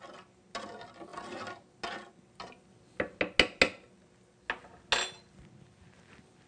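A metal teaspoon stirs and scrapes in a saucepan of liquid seasoning to dissolve it, tapping against the pan several times in quick succession about three seconds in. Near the end comes a single ringing clink as the spoon is laid down on the countertop.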